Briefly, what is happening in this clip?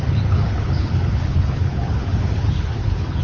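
Steady low rumble of road traffic with short, high bird chirps scattered over it.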